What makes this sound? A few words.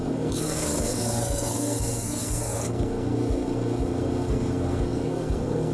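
disc sander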